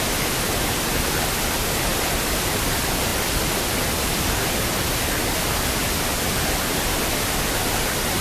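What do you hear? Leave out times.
Steady pink noise, an even hiss that never changes: the masking layer of a subliminal affirmation recording, with the affirmations themselves buried beneath it.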